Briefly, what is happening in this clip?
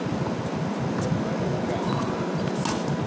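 Tennis balls struck by rackets in a ground-stroke rally, each hit a sharp pop, with fainter bounces and far-court hits between them.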